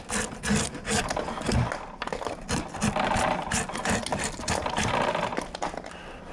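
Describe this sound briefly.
A draw knife peeling bark off a small log: repeated rough scraping strokes of the blade along the wood, with sharp knocks in between.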